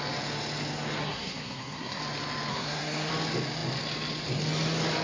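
Small battery-powered handheld fan running: a faint, steady motor hum with a light hiss of moving air. The hum dips briefly in pitch about four seconds in.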